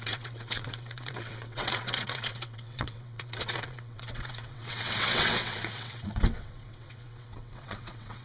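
Plastic zip-top bag rustling and crinkling with small clicks as raw meat is handled out of it, a louder rustle about five seconds in and a dull thump soon after. A steady low electrical hum runs underneath.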